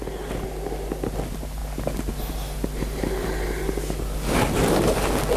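Handling noise from a framed painting being held and turned: scattered small knocks, then rustling and rubbing that grows louder near the end, over a steady low hum.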